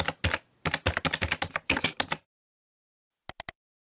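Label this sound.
clicks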